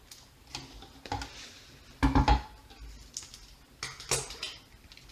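A marker handled over paper on a desk: a scattered series of light clicks and taps, the loudest a quick pair near the middle.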